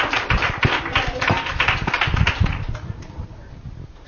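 A congregation clapping: a patter of hand claps that dies away over about three seconds.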